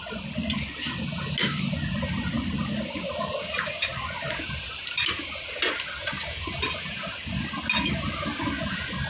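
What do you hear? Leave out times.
Tableware clinking.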